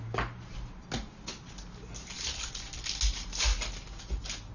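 Trading cards clicking and sliding against each other in the hand, then a foil trading-card pack crinkling and crackling as it is handled, with the loudest crackle about three and a half seconds in.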